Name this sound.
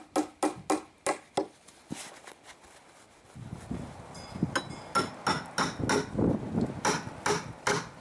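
hammer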